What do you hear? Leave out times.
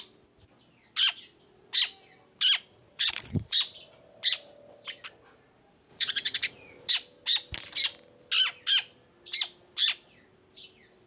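Caged long-tailed shrike (cendet) calling in full voice.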